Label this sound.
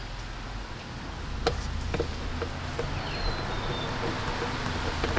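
power window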